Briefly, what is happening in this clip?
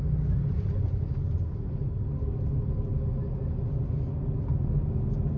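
Interior cabin noise of a Suzuki hatchback driving along a road.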